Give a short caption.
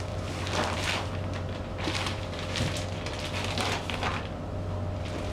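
Feet in rubber flip-flops treading on cream-filled pastries on a plastic sheet.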